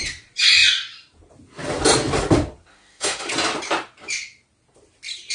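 Pet parrot calling in a series of short, high chirps and a few louder, harsher squawks.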